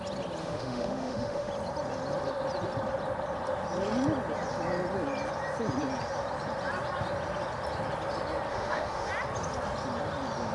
Strzeszyn, Poznan outskirts, lake pier - sunday sunbathers
a bunch of people relaxing on the pier. bikes ticking. train passing in the distance - its vast swoosh is very characteristic for that place. swallows chasing each other under the pier.
województwo wielkopolskie, Polska, European Union, 4 May 2013, 12:45